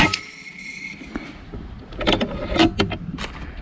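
A single shot from an FX Impact Mk3 PCP air rifle firing a 40-grain .217 rebated boat-tail slug, a sharp report about a quarter second in with a brief metallic ring after it. A few sharp mechanical clicks follow about two seconds later.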